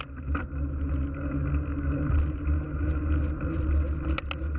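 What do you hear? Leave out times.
Steady low wind buffeting and rolling rumble on the microphone of a camera riding along on a mountain bike, with scattered clicks and rattles from the bike over the road surface.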